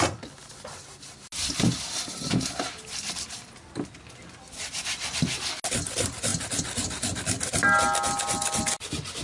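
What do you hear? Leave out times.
Hands rubbing salt over a whole scaled fish in a stainless steel bowl to clean off its slime: intermittent wet rubbing and scraping with scattered clicks and knocks against the bowl.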